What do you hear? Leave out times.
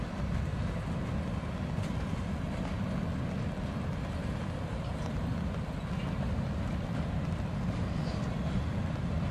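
Freight train of covered hopper cars rolling past at close range: a steady low rumble of steel wheels on the rails.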